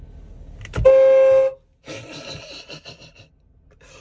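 Jeep Wrangler's horn, a single steady blast lasting under a second, about a second in, heard from inside the cab.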